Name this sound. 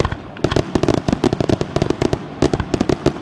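fireworks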